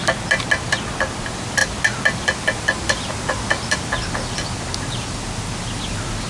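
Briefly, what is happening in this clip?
A cockatoo's beak pecking and tapping at a metal drink can.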